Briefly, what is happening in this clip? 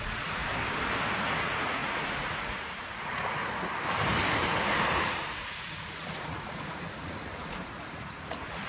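Surf breaking on a sandy beach.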